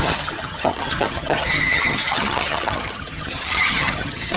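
Wind and water noise around a boat at sea, with three sharp clicks about a second in.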